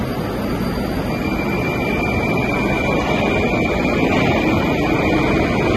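Metro train moving alongside a station platform: a steady rumble of wheels and motors that grows gradually louder, with a thin high steady whine coming in about one and a half seconds in.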